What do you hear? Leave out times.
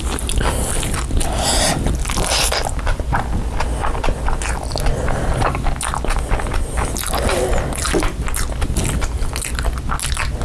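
Close-miked eating sounds: a person chewing a mouthful of rice and mutton curry, with many irregular wet mouth clicks and lip smacks, and the hand squishing the rice and curry.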